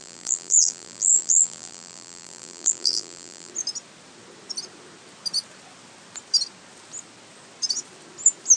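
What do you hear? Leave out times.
Baby canary's high-pitched begging cheeps as it is hand-fed.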